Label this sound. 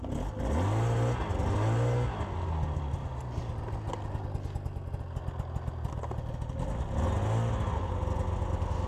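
snowmobile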